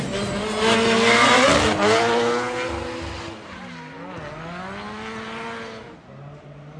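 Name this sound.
drift car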